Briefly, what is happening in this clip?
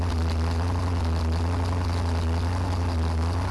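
Supercharged Ford engine in a blown flat-bottom boat running hard.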